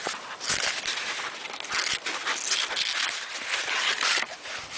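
Rustling and crinkling of MRE packaging, foil-laminate ration pouches and cardboard, being handled in a string of short bursts, with a longer rustle about four seconds in.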